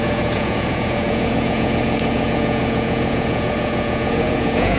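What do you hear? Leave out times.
Heavy equipment engine running steadily nearby, with a whine that wavers up and down in pitch a few times.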